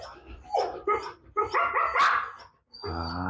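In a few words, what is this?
dog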